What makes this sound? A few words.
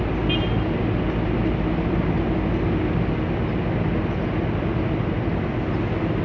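street noise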